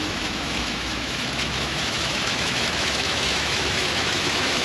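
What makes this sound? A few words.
fountain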